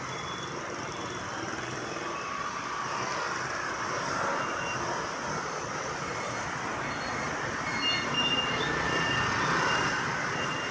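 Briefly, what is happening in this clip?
Busy city street traffic, engines and road noise running steadily, with horns tooting throughout.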